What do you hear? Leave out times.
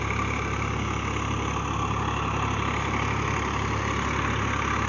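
Swaraj 744 FE tractor's three-cylinder diesel engine running steadily as the tractor drives through wet mud.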